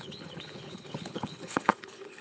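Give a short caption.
Mountain bike rolling over dirt and gravel, heard from its handlebar-mounted phone: a steady rumble of the tyres with frequent sharp rattling knocks from the bike and mount jolting over bumps.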